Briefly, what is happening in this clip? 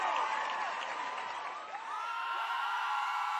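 A crowd cheering, with many overlapping whoops and yells.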